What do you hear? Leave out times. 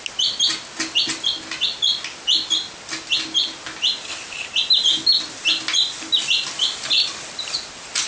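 One-week-old chicks (Buff Orpingtons, a Barred Rock and a Golden Laced Wyandotte) peeping: short, high-pitched peeps in quick runs.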